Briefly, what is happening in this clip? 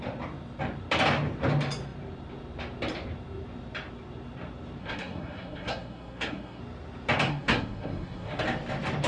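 A wrench on the steel leveling foot of a stainless steel appliance: irregular metallic clicks and knocks as the foot is turned to adjust the unit's height and level, with a steady low hum underneath.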